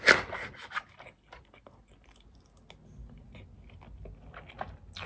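Close-up eating sounds: soft chewing and small mouth clicks from a person eating rice and chicken. There is a brief louder noise just after the start and another near the end.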